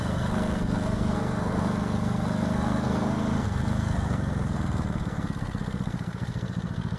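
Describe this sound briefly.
1970 Honda CB350's parallel-twin engine running steadily at low speed.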